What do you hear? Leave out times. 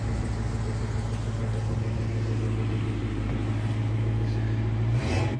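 1972 Chevrolet Chevelle SS V8 idling steadily, a low, even exhaust rumble.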